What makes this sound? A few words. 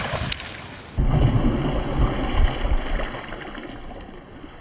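fish splash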